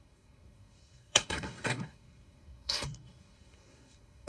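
Small hard objects being handled and set down on a table: a sharp clack about one and a half seconds in with a short rattle after it, another clatter near the three-second mark, and more clattering starting just before the end.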